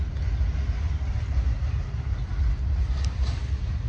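Freight train's wagons rolling away along the track, a low, steady rumble.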